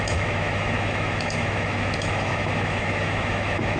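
A few faint clicks from computer controls, some coming in close pairs, as the image is scrolled, over a steady low hum of room noise.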